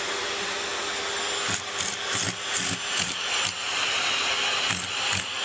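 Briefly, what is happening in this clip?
A small motor running steadily with a rushing, airflow-like noise and a steady hum.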